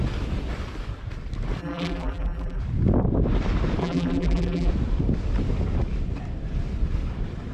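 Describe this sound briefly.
Wind rushing over a skier's camera microphone while skiing, with skis scraping and swishing over chopped-up snow through turns.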